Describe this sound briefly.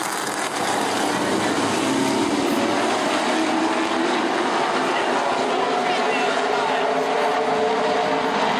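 A pack of late model stock cars racing on a short oval, their V8 engines revving hard, the many engine notes rising and falling in pitch as the field goes round.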